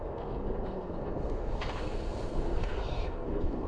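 A dove cooing twice, each coo a short low note that rises and falls, over a steady low rumble, with a few sharp knocks near the middle.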